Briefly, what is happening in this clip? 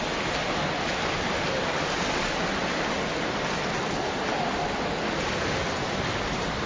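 Steady rushing of waterfalls and cascading stream water.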